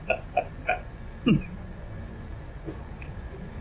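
A handful of short sharp clicks from a cordless drill/driver being handled, a ring on its front end turned by hand through its detents. Four quick clicks come in the first second, then a duller one, and a couple of faint ticks follow near the end.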